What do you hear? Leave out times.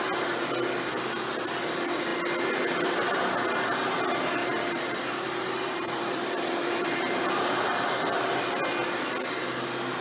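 Hoover Dimension Supreme upright vacuum running on carpet, its Elite-style motor freshly rebuilt with new bearings: a steady motor hum and rush of air.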